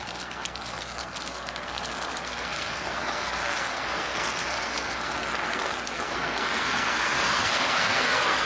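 Steel chain dragged across a concrete bridge deck, a continuous scraping rattle with many small clinks: chain-drag sounding, in which hollow, delaminated spots of the deck show themselves by a hollower sound. The noise swells to its loudest about seven and a half seconds in, then eases off.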